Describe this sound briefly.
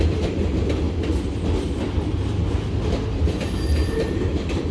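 R46 New York subway cars running past along an open elevated station platform: a steady, loud rumble of wheels on rails, with clickety-clack from the rail joints.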